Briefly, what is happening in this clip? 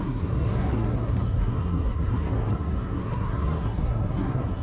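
Honda CB 250F Twister's single-cylinder four-stroke engine running steadily.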